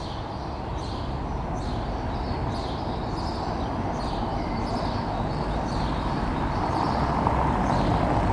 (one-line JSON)
{"title": "Berlin: Vermessungspunkt Friedel- / Pflügerstraße - Klangvermessung Kreuzkölln ::: 22.05.2011 ::: 05:25", "date": "2011-05-22 05:25:00", "latitude": "52.49", "longitude": "13.43", "altitude": "40", "timezone": "Europe/Berlin"}